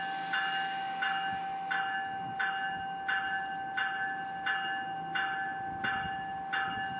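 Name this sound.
train bell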